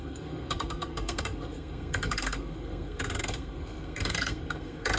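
Rotary channel selector of a Realistic TRC-433 CB base station clicking through its detents in quick runs about once a second, over a low steady hiss of static from the radio.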